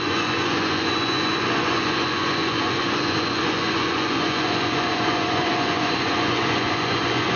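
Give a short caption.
Tool-and-cutter grinder running a coarse diamond cup wheel, plunge-grinding the face of a tungsten carbide insert: a steady grinding hum with a thin whine that comes and goes.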